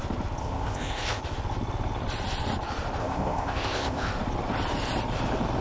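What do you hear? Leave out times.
Motorcycle engine running steadily while the bike rides over a rough, stony gravel track. Tyre and track noise mix in, with scattered short knocks from the bike jolting over stones.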